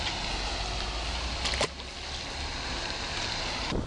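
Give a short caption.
Steady wind buffeting the camera microphone, with a low rumble.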